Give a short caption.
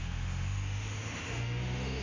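Old FSO cars, Polski Fiat 125p saloons and pickup and a Polonez, driving past one after another with their engines revving up, the pitch climbing through the gears and dropping away as each car passes.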